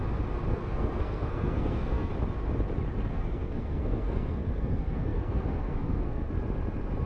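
A BMW F700GS motorcycle riding at road speed: its parallel-twin engine running steadily under rushing wind noise.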